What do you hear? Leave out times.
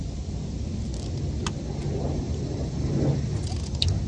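Folding arms of a G200 hexacopter spraying drone being swung out and latched into place by hand.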